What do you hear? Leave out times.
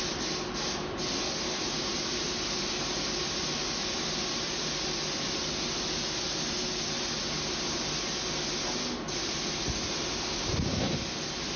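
Compressed-air paint spray gun hissing steadily as paint is sprayed onto a car body's underside.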